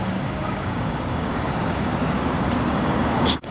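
Steady outdoor background noise: a low, even rumble and hiss, like distant traffic, growing slightly louder toward the end.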